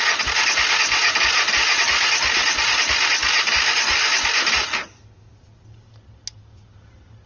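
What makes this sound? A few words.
ATV starter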